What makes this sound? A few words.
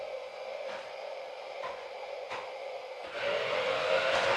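RC car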